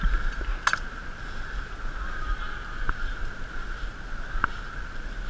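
Three sharp clicks of climbing gear on a ropes course, the loudest about half a second in and the others about two and four seconds later. Under them run a steady high-pitched drone and a low rumble on the camera microphone.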